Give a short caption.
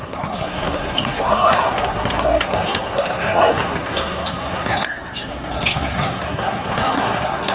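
Players shouting to each other during a small-sided football game, with the ball being kicked and footsteps on the hard court, many short knocks among the voices.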